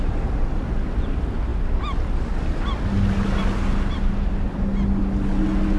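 Seaside ambience: a steady rush of wind and surf, with a short run of bird calls about one and a half to four seconds in. A low steady tone comes in about two and a half seconds in.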